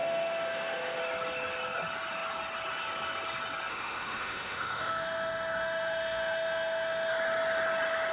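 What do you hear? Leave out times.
CNC router spindle milling a carbon fibre sheet: a loud, steady high whine over a hiss of cutting, with a few brief blips in the pitch.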